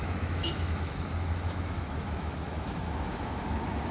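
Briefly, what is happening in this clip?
Road traffic at a busy city intersection: cars and trucks running and passing, a steady low rumble.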